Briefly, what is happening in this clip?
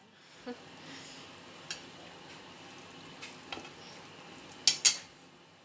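Stainless steel cooking pot and utensils clanking.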